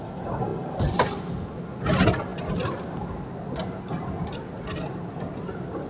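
Scattered, irregular clicks and knocks of a phone and its suction-cup windshield mount being handled and turned about, heard close on the phone's own microphone.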